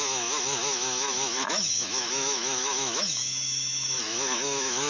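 Small pen-style rotary tool with a polishing wheel buffing a brass cup: a steady high motor whine with a lower whirring tone that wavers up and down as the wheel presses on and off the metal.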